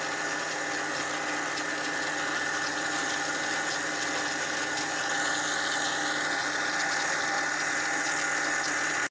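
Electric mixer running steadily, its beaters whipping eggs and sugar in a bowl; the motor cuts off suddenly near the end.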